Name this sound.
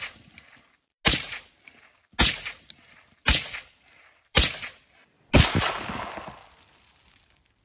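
rifle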